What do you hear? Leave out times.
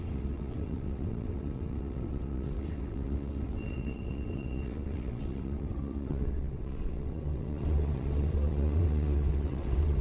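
Volvo B7TL double-decker bus's 7.3-litre Volvo D7C diesel engine running.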